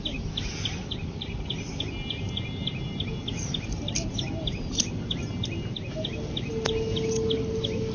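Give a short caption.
Live fish in a water-filled metal basin splashing and knocking, giving scattered sharp clicks. Behind them runs a rapid, even ticking call that PANN hears as a bird.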